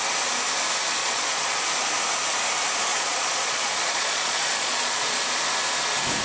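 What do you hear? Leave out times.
Handheld hair dryer running steadily, a constant rush of air blown at close range onto a suit jacket.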